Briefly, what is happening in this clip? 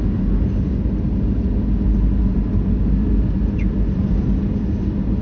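Steady road rumble and tyre noise heard from inside a car cruising on a concrete highway, with a low, even engine hum and three faint ticks.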